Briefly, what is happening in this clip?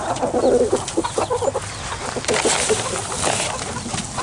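Flock of hens and roosters clucking steadily while they feed, with scattered sharp clicks and a couple of brief bursts of rustling.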